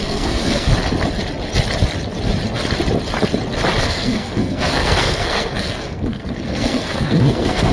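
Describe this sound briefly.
Turbulent river water rushing and churning around a camera held underwater in a fast current, heard through the camera's own submerged microphone as a loud, dense, muffled rush.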